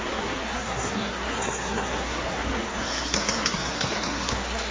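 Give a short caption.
Steady rush of river water flowing.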